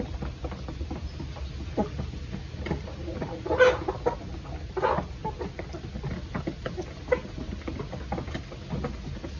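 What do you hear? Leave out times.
A flock of chickens (hens and roosters) clucking now and then as they feed.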